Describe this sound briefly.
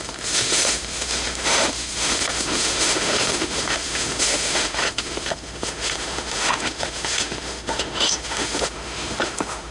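Brown kraft packing paper and a small cardboard box being handled: irregular crinkling and rustling with scattered sharp crackles.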